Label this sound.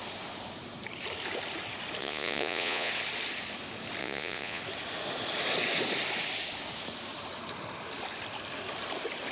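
sea waves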